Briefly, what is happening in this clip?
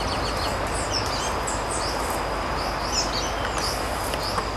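Outdoor ambience of small birds chirping: many short, high chirps scattered throughout over a steady background noise, with a thin, steady high tone running underneath.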